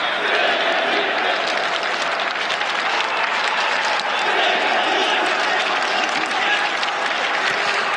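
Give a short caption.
Live pitch-side sound of a football match: voices shouting and calling across the pitch over a steady crowd murmur, with occasional thuds of the ball being kicked.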